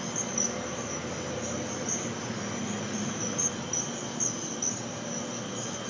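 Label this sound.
crickets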